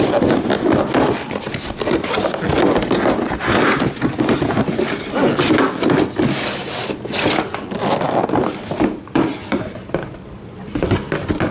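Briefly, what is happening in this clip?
A cardboard router box being opened and handled by hand: irregular rustling, scraping and small knocks of cardboard and paper as a white inner box is slid out of the printed outer box.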